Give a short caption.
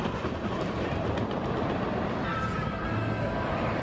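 A wooden roller coaster train running along its wooden track: a steady rumble with a rapid clatter of wheels over the track.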